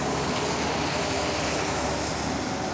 Porto, Francisco de Sá Carneiro Airport (OPO), outside of the departure terminal - morning runway ambience
waiting with other passengers for getting access to the plane. swish of the plane engines, hum of all the different machinery and vehicles operating on the runway. drops of water reverberated of the terminal walls.